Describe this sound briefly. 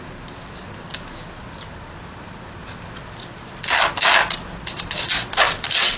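A Border Collie's claws raking across an abrasive scratch pad, filing her nails down.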